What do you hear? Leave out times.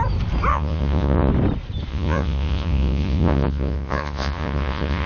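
Dogs barking and yelping at a cyclist.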